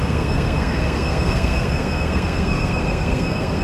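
Road traffic: vehicles driving slowly across a rough, patched road surface, a steady low rumble with a thin steady high-pitched whine above it.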